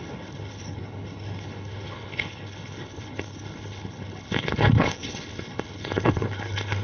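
Steady high-pitched chirring of crickets. A few sharp knocks come about four and a half seconds in, with two more about a second later.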